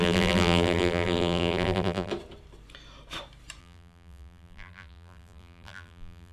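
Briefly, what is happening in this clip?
Pedestal drill press running.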